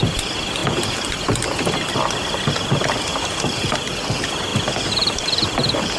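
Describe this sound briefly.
Night ambience of insects trilling steadily in long stretches with short breaks, and frogs croaking, with scattered small clicks and rustles throughout.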